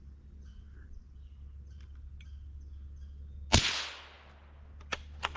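A single rifle shot about three and a half seconds in, a sharp crack that rings out briefly through the woods, followed by a few sharp clicks and rustles. Faint bird chirps sound before the shot.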